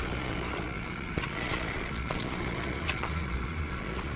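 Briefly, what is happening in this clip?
Soft plastic mustard pouch crinkling, with scattered faint ticks, as it is squeezed out by hand, over a steady low hum.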